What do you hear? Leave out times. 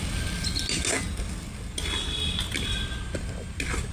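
Food frying in a wok with a low sizzle while a metal spatula stirs it, scraping and clinking against the pan.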